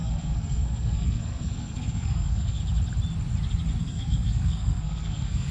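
Low, steady wind rumble on the microphone, with short runs of faint quick ticking from a baitcasting reel being cranked to retrieve the line.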